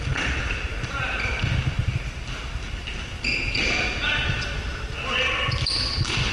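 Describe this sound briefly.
Futsal being played on an indoor wooden court: the ball being struck, giving several sharp knocks, amid short high shoe squeaks on the floor and players calling out.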